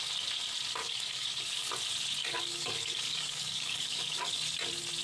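Garlic cloves sizzling in hot oil in a wok, with a steady hiss. A metal spoon scrapes and clinks against the pan several times as the cloves are stirred and crushed, some strikes ringing briefly.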